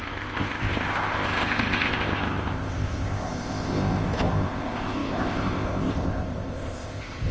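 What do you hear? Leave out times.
Street traffic: a steady low engine rumble.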